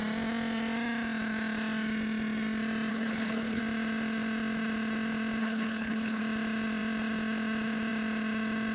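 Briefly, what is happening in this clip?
Adam Drake two-stroke nitro engine in a Kyosho MP10 1/8-scale buggy idling steadily.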